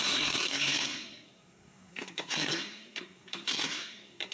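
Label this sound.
impact wrench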